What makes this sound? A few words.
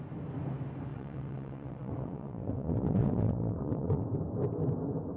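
thunder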